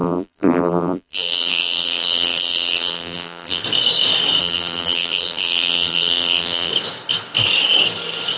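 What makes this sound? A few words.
hand mixer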